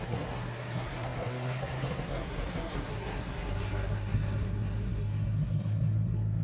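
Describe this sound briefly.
Four-wheel-drive vehicle's engine heard from inside the cab while driving a rough track.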